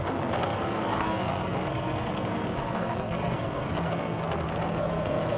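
A Volvo Olympian double-decker bus's diesel engine runs steadily under way, heard from inside the bus, as a loud drone. A higher whine comes up near the end.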